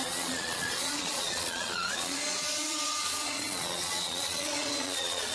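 Homemade remote-control weed trimmer running as it drives through grass: a steady motor whine that dips and rises in pitch, with a louder hiss about two and a half seconds in.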